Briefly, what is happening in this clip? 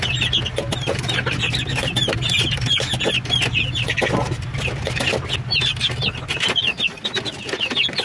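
Chickens clucking, over a dense patter of short, high calls and clicks.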